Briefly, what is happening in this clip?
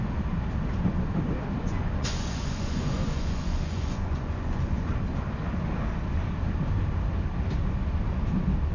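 Passenger train running, heard from inside a carriage: a steady low rumble.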